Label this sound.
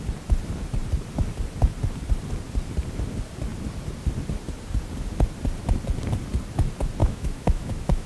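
head tapping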